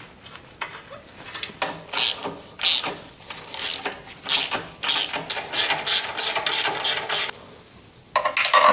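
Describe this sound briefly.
Ratchet wrench clicking in quick runs as nuts are tightened on a car's exhaust fittings, with scattered metal clinks and handling noise.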